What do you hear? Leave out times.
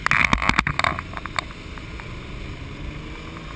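Wind noise on the microphone of a camera mounted on a moving motorcycle: a steady rush broken by frequent sharp buffeting pops.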